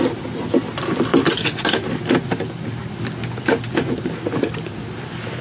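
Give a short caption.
Steel wrenches clinking against each other and against the hex nut on a floor pump's plunger rod as the nut holding the leather gasket is worked loose.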